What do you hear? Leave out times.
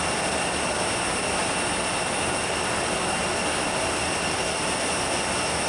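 Airbus A320 standing at the gate with its auxiliary power unit running: a steady whine made of several constant high tones over an even rumble.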